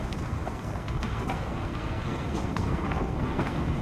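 Mountain bike rolling along a dirt trail, with wind rumbling on the camera's microphone and scattered light clicks and rattles from the bike.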